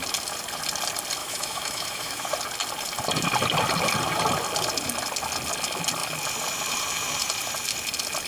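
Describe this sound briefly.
Underwater reef sound heard through a dive camera.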